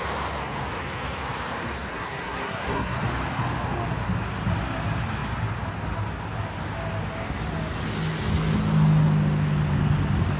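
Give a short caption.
Boeing 737-800's CFM56-7B jet engines on final approach, a distant steady jet noise that grows louder as the airliner nears.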